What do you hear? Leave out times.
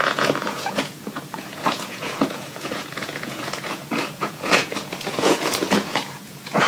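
Scissors snipping and cardboard and packing tape crinkling as a taped parcel is cut open.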